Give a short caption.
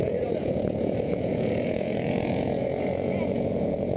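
Racing kart engines running in a steady, loud drone, with people's voices over it.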